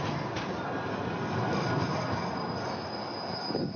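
Metrolink tram running on street track, with a thin, high-pitched wheel squeal over a steady rumble from about one and a half seconds in until near the end.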